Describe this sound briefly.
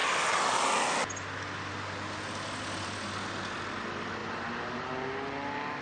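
Road traffic: a passing vehicle's engine note climbs as it approaches, holds.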